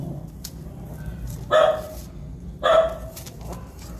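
Ten-day-old puppy yelping twice, two short sharp cries about a second apart, in pain as its maggot-infested wounds are wiped.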